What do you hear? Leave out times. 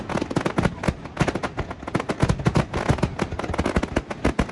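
Fireworks display in a dense, unbroken barrage.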